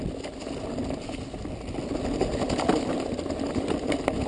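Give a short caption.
Mountain bike descending a rough, leaf-covered trail.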